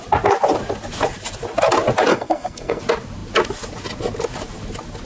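Light, irregular clicks, taps and scrapes of a screwdriver and a cover panel being handled as the cover is screwed back onto a 3D printer's base, most of them in the first three and a half seconds.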